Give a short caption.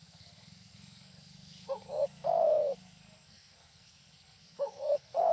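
Spotted dove cooing.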